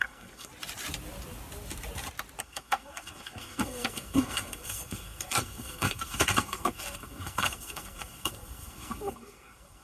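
Paper and stickers being handled: stickers peeled from their sheet and pressed onto a paper wreath, making irregular crinkles, rustles and light taps, the loudest a little past halfway.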